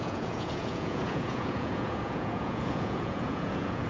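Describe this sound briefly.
Steady city street noise: a continuous rumble of passing traffic at an even level.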